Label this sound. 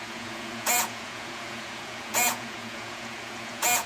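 landing gear controller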